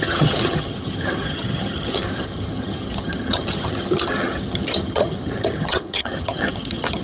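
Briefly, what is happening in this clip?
Irregular small metallic clicks and taps of a brass hand pump and its screws being handled and fitted against a locomotive's steel frame.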